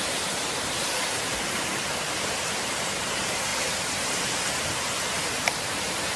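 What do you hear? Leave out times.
Muddy flash-flood torrent rushing over the ground: a steady, unbroken rush of water.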